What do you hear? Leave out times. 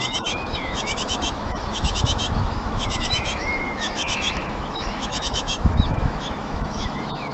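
Great tit nestlings begging.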